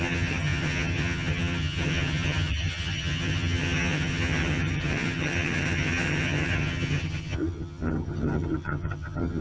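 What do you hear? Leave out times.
Strong wind and rough seas rushing and breaking around a sailboat's hull, with wind buffeting the microphone in gusts.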